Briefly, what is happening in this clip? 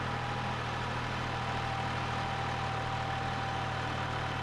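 Ford 1710 compact tractor's three-cylinder diesel engine running steadily as the tractor drives with a loaded front bucket.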